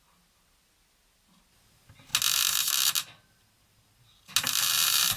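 MIG welder plug-welding new sheet steel: two bursts of arc crackle, the first a little over two seconds in and lasting about a second, the second, longer one starting about four and a half seconds in.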